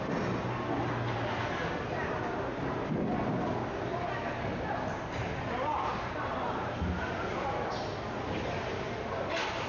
三重果菜市場, New Taipei City, Taiwan - Removal packing
Fruits and vegetables wholesale market, Removal packing
Sony Hi-MD MZ-RH1 +Sony ECM-MS907